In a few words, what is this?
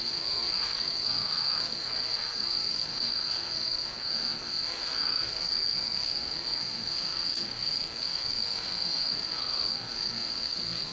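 insect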